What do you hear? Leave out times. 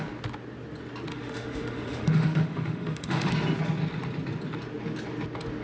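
Mechanical keyboard keys clacking in quick irregular clicks over a steady low droning hum.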